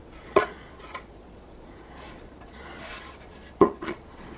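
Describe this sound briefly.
Box-jointed cedar boards knocking, clattering and rubbing on a table as they are handled and slotted together.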